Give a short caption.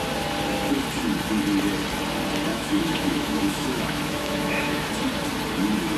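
Sliced mushrooms frying in a pan over a gas burner, a steady sizzle. Faint low voices come and go under it.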